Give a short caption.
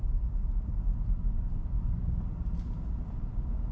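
A Toyota Fortuner's naturally aspirated 2.7-litre four-cylinder petrol engine and tyres as the SUV drives along: a steady low rumble, with the engine hum rising a few times and a few faint clicks.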